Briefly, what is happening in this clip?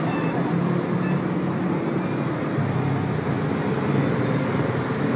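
Heavy city traffic on a multi-lane avenue: a steady mix of engine hum and tyre noise from passing cars and larger vehicles, with no single horn or event standing out.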